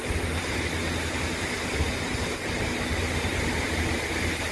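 Ocean surf breaking on a beach, with wind rumbling on the microphone.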